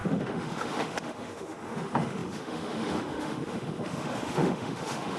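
Wind buffeting the microphone on an open boat at sea, with water washing against the hull and a few faint knocks.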